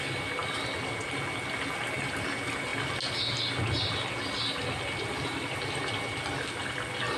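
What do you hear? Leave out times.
Gram-flour-battered potato slices deep-frying in hot oil in a kadhai over a lowered flame: a steady sizzle.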